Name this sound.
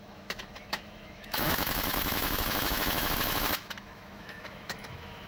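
impact wrench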